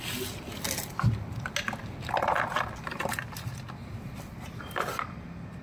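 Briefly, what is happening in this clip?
Handling noise from a plough's hydraulic cylinder kit: a plastic parts bag crinkling, and metal fittings and the cylinder clicking and knocking against each other and the cardboard box, in scattered irregular bursts.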